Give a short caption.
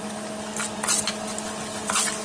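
Perforated metal ladle stirring chopped carrots, beans and peas through thick masala in a metal pressure cooker, with a few sharp scrapes and clicks against the pot. A steady low hum runs underneath.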